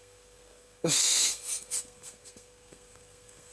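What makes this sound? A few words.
noise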